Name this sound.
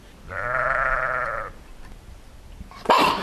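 sheep and dog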